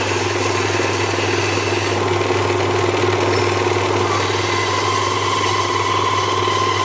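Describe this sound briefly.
Small electric lathe running with a steady hum, while a hand-held tool scrapes against the spinning ebonite pen blank, cutting it down in shavings.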